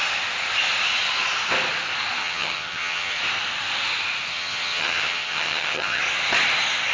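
Radio-controlled trucks running on a dirt track: a steady hiss with a few brief rising motor whines in the second half.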